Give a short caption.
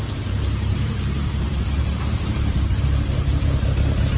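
The 2-litre straight-six of a 1967 Triumph Vitesse Mk1 idling steadily through a stainless steel exhaust. The engine is freshly rebuilt with refurbished carburettors and not yet tuned or balanced.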